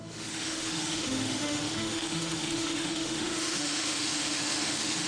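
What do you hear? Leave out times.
Metal ladle clanking and scraping against a wok while food sizzles in hot oil during a stir-fry.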